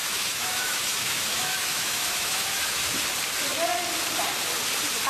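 Steady rushing water, an even hiss with no single splashes standing out. Faint voices join in from about three seconds in.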